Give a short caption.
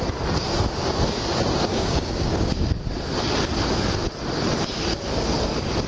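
Loud, steady rushing noise on a crowded subway platform as passengers walk off a train, mixed with rubbing and knocking on the microphone of a hand-held camera carried along with the crowd.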